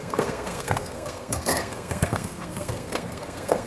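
Hands rummaging through a bin of secondhand goods: irregular knocks and clunks as shoes and other items are picked up and moved about.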